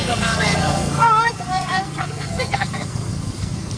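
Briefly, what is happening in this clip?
People talking intermittently in the background over a steady low rumble of passing road traffic.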